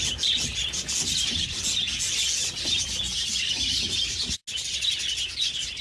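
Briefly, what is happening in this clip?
A flock of budgerigars chattering and chirping without a break. A few dull knocks come from the wire carrier cage being handled as the birds are let out.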